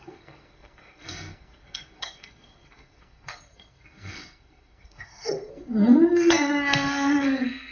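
Metal spoons clinking and scraping against ceramic bowls, a handful of light scattered taps. About five and a half seconds in, a long drawn-out voice rises and then holds for about two seconds, louder than the clinks.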